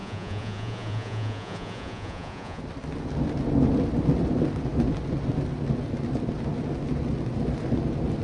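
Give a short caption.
Distant thunder rolling.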